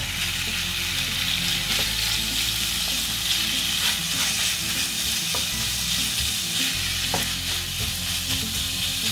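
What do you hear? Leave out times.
Raw minced chicken breast sizzling as it fries in hot olive oil in a nonstick pan, stirred with a wooden spatula. Occasional clicks come from the spatula against the pan.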